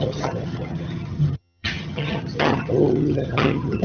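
Chamber room tone: a steady low electrical hum under soft murmured voices and a few small knocks and clicks, cut by a brief dropout of the audio about one and a half seconds in.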